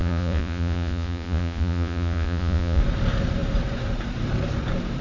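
Dive boat's engine idling at the dock, a steady low rumble.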